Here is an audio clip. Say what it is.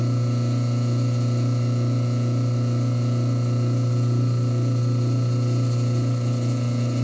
Sound effects > Objects / House appliances
MACHAppl-Samsung Galaxy Smartphone, CU Garburator, Turn On, Run, Off Nicholas Judy TDC
A garburator turning on, running and turning off.
Phone-recording, turn-off